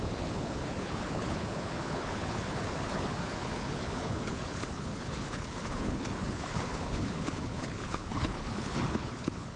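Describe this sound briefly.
Surf breaking and washing up a sandy beach in a steady rush of foam, with wind rumbling on the microphone.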